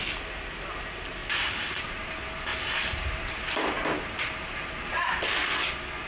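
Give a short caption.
Irregular metal clinks, knocks and scrapes from hand tools on a steel excavator hood panel lying on a steel plate.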